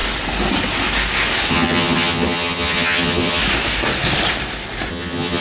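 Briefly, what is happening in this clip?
A soft plastic protective bag rustling and crinkling in short, scattered bursts as it is handled and pulled off a guitar.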